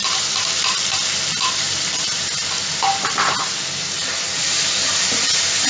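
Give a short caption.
Chopped tomatoes and green chillies sizzling in hot oil with fried onion in a non-stick kadhai, stirred with a steel spoon that scrapes and clicks against the pan many times.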